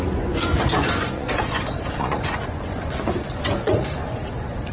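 A metal skimmer clinking a few times against a metal cooking pot, with one sharper clink near the end, over a steady low rumble of background noise.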